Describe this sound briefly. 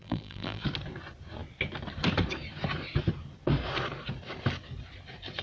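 Handling noises from a car's rubber door seal and sill trim being pulled and worked by hand: scattered clicks and rustling.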